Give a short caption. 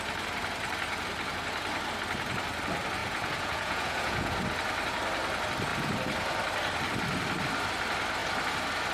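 Dump truck engine running steadily.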